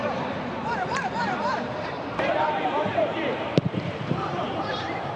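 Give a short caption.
Live pitch sound of a football match with no crowd: players' shouts and calls, with a few sharp kicks of the ball.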